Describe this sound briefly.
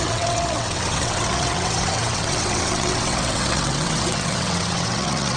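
John Deere 5310 tractor's three-cylinder diesel running hard under load through a tall straight exhaust stack, dragging a disc harrow in a pulling contest. Its pitch wavers slightly but never drops away.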